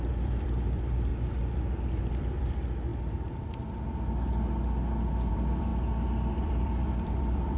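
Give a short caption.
Low, steady rumble of a cruise ship's engines and machinery at the quay.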